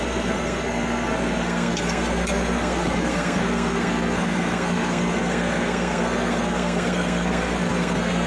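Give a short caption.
Inside a moving truck's cab: the engine runs steadily under an even hum of road and cab noise.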